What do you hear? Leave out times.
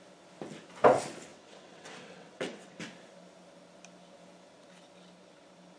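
Heavy wire cutters snipping the ends off stiff steel wire.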